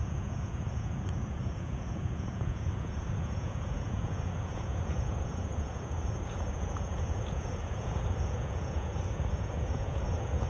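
Insects trilling steadily, a rapid even pulsing in a high register, over a constant low outdoor rumble.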